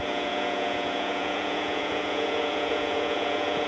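Tormach 1100 CNC mill running a profiling cut in sheet metal under flood coolant: a steady machine hum with several held tones, and one short click just after the start.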